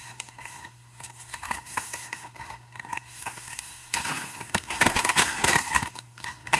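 Rustling with a dense run of small clicks and knocks from a handheld camera being moved and lowered, busiest in the second half, over a steady low hum.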